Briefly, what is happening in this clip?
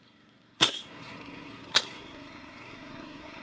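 Pneumatic framing nailer driving nails to toenail roof rafters onto a beam.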